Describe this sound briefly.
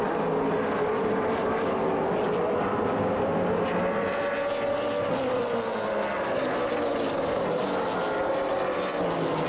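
Super late model stock cars' V8 engines running at part throttle as the field circles on warm-up laps, several engine notes rising and falling in pitch as cars pass and come off the corners.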